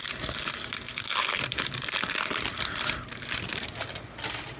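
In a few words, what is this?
card pack wrapper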